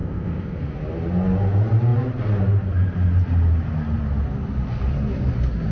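Renault Clio rally car's engine running at low revs as the car rolls closer, getting louder about a second in, with the revs rising and falling a few times.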